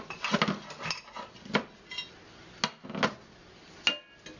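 A frying pan and spatula knocking and clinking as bacon pieces are pushed around in the pan on an electric stovetop: a string of separate knocks, a couple of them ringing briefly, with the sharpest clink near the end.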